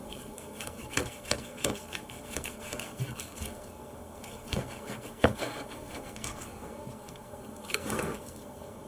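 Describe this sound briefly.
Serrated steak knife sawing through a seared striploin steak, with the knife and fork clicking and scraping against a ceramic plate in irregular bursts and a few sharper clinks.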